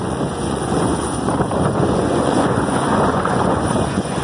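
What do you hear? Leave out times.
Light single-rotor helicopter with its turbine and main rotor running at flight power, a steady high turbine whine over the rotor noise. It grows somewhat louder as the helicopter lifts off the pad into a low hover.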